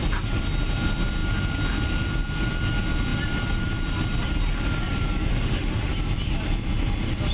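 Boeing 767-300ER in flight, heard from inside the cabin: a steady, loud roar of jet engines and airflow, heaviest in the low end, with a faint high whine running through it.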